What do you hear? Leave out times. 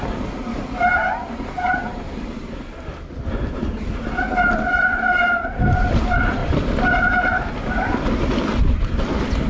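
Mountain bike rolling fast down a dirt trail, with steady tyre and wind rumble. Over it come repeated short squeals, each at the same pitch, typical of disc brakes squealing as they are applied.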